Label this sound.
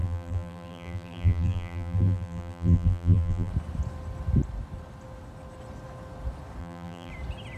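wind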